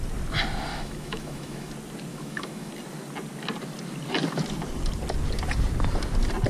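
Scattered light clicks and knocks from handling a caught king mackerel and its lure on a plastic kayak, over a low background rumble.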